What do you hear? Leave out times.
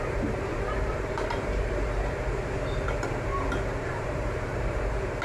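A metal spoon stirring in a metal pot of thickening milk pudding.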